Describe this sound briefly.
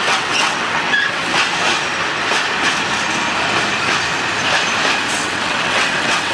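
Loaded flat freight wagons rolling past, their steel wheels clicking continuously over the rail joints at a steady pace.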